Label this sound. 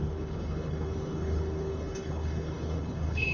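bus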